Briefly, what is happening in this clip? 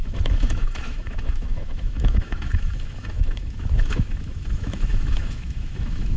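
Mountain bike descending a rocky forest trail at speed: a heavy rumble of wind buffeting the microphone.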